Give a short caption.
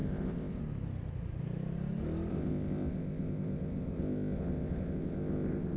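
Motorcycle engine running while riding, its pitch climbing and dropping several times as the rider accelerates, shifts and eases off.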